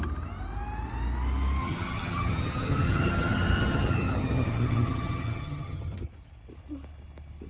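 Garbage truck's engine and drivetrain pulling away and accelerating past, a heavy low rumble under a whine that rises in pitch for about three seconds and then falls. There is a single clunk just under half a second in, and the sound drops off sharply about six seconds in.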